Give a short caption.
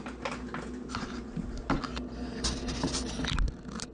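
Table knife scraping and clinking against a plate while spreading a topping onto a sandwich.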